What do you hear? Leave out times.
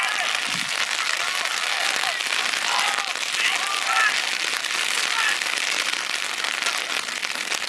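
Players shouting and calling on a rugby pitch over a steady hiss.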